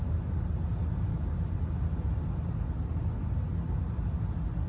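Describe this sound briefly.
Steady low rumble of road and engine noise inside a moving Mercedes-Benz car's cabin.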